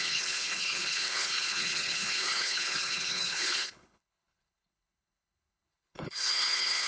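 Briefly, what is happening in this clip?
Dremel rotary tool running at high speed, grinding into wood with a small bit.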